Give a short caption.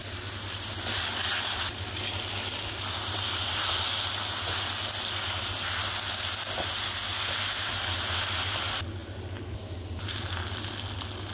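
Bitter gourd, onion and tomato sizzling in hot oil in a wok.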